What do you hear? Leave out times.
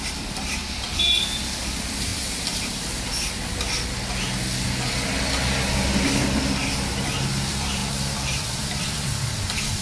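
Metal spatula scraping and clinking on a flat iron tava as idli pieces are tossed and fried in oil, with scattered sharp strikes.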